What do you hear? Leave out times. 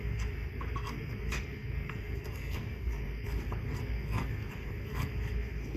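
Scattered small metallic clicks and taps as a screwdriver tightens the screw on the metal clamp holding a glass bowl on a 1949 McCulloch 1225A chainsaw, with hands handling the parts. The clicks are irregular, a few of them sharper than the rest, over a low steady hum.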